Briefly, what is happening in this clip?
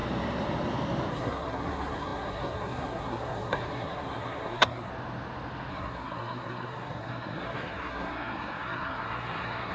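Road traffic passing close by.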